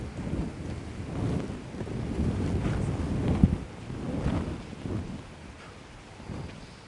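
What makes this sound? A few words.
rumble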